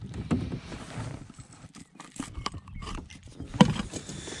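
Handling noise from a just-landed largemouth bass and metal fishing pliers in a kayak: scattered clicks, clinks and knocks at no steady rhythm, with one sharp click near the end the loudest.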